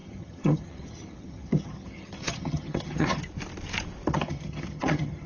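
Irregular sharp clicks and knocks, sparse at first and coming thick and fast from about two and a half seconds in: a wood fire crackling under an iron sadj griddle while firewood is pushed in beneath it.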